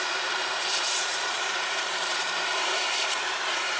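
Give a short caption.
Steady hissing rush of a heating tool playing on a beeswax-coated railroad spike, heating the wax until it burns black.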